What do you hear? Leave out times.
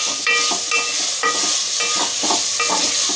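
Wooden spatula stirring vegetables frying in oil in an aluminium pot.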